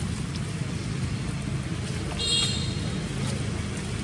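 Steady low rumble of road traffic, with one brief high-pitched squeak about two and a half seconds in.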